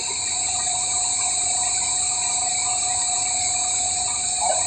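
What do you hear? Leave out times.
Steady machine-shop hum with several steady high-pitched whines, like motors and fans running.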